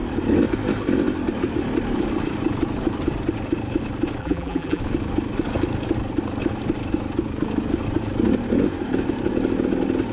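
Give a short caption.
Dirt bike engine running, its note rising and falling with the throttle, with frequent short knocks and clatter over the top.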